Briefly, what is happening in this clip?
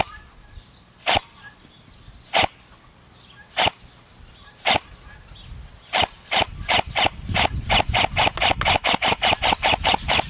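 AIRO TW electric airsoft rifle (an M4A1-style training-weapon replica) firing BBs in sharp cracks.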